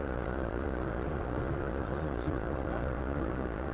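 Boat engine running steadily with a low, even drone.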